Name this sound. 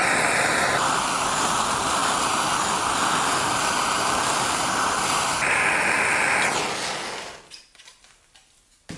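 gas torch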